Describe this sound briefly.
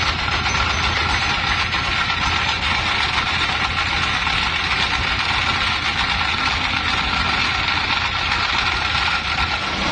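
Sawmill bandsaw machinery running steadily, with a constant high whine over the machine noise.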